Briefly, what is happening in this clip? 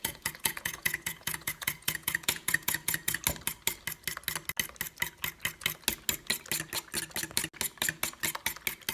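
A fork beating eggs and milk in an enamelled metal bowl.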